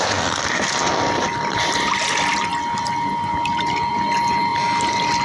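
Water sloshing and trickling as a moose swims against the side of a small boat, with a few light knocks in the first couple of seconds, then softer and steadier.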